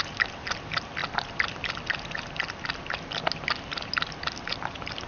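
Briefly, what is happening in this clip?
Ragdoll cat lapping water from a bowl.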